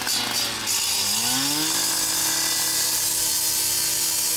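Stihl petrol cut-off saw revving up over the first two seconds, then holding at high speed as its disc cuts through a metal fence.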